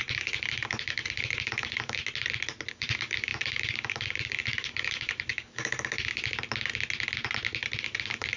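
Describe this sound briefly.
Fast, continuous typing on a custom Alice-layout mechanical keyboard: vintage Cherry MX Black housings with Boba U4T tactile stems, lubed with Krytox 203g0, in a leaf-spring mount with an FR-4 plate and GMK keycaps.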